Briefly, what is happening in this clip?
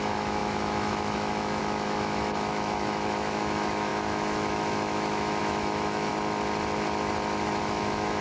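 Boat engine running at a steady speed.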